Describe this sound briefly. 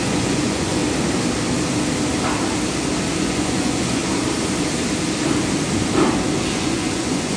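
Palm oil mill machinery running with a steady loud drone, including the rotary drum thresher turning as it strips fruitlets from the bunches.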